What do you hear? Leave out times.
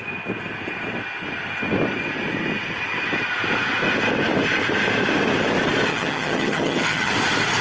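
Jet airliner passing close by.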